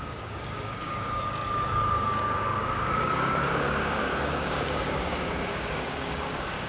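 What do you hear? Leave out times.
Aircraft engine noise.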